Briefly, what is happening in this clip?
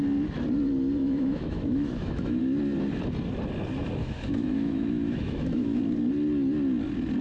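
Enduro motorcycle engine ridden hard, its revs rising and falling constantly with the throttle and gear changes.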